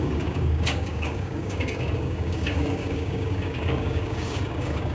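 Isuzu Gigamax truck's 6WF1 six-cylinder diesel engine idling with a steady low rumble, with a few light clicks over it.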